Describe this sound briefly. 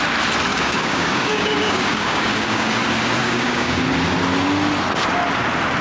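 Road traffic on wet, slushy pavement.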